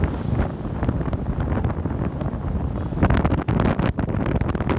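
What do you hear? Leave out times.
Wind buffeting the microphone.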